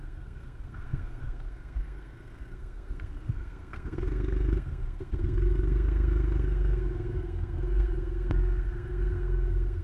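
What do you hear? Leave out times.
A small motorcycle's engine running as the bike rides off.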